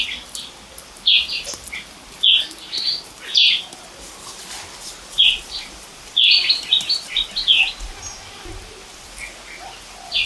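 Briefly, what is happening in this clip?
A bird chirping.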